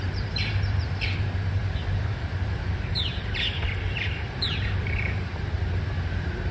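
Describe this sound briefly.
Purple martins chirping, many short calls coming in quick runs and scattered through, over a low steady rumble.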